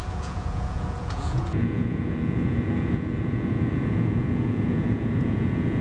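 Jet airliner in flight heard from inside the cabin: a steady low rumble of engine and airflow noise with several steady hums, starting abruptly about two seconds in. Before that, cabin noise with faint voices.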